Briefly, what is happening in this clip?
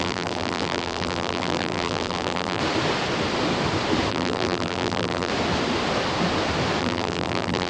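Creek water rushing over a small rocky cascade.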